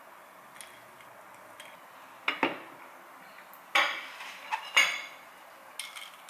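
Glassware and a ceramic plate clinking and knocking as they are handled and set down on a wooden tray. There are sharp clinks with a brief ring, two about two and a half seconds in and several around four to five seconds, then lighter clinks near the end, as a glass straw goes into an iced drink.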